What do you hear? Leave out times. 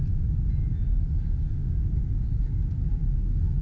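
Steady low rumble of a car driving along a paved road, heard from inside the cabin: engine and tyre noise with no change in speed.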